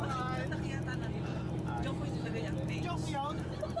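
Tour coach engine and road noise heard from inside the moving coach, a steady low drone, with faint voices of passengers over it.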